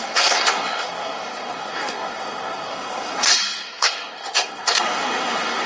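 Sharp cracks of .22 LR rifle fire: a few small ones in the first second, the loudest about three and a half seconds in, then three smaller ones in quick succession.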